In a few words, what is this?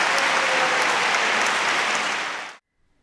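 applause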